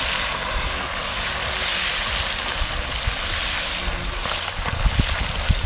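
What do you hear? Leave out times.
Pieces of armored catfish deep-frying in hot oil in a wok, sizzling steadily throughout, with a few brief knocks.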